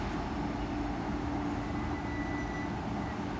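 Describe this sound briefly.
MTR East Rail Line electric multiple-unit train pulling out of a station, a steady hum over running rumble as it moves off.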